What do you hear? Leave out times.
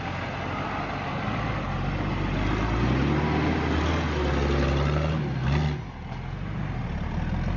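Nissan Patrol 4x4's engine working under load as it climbs a steep muddy hill.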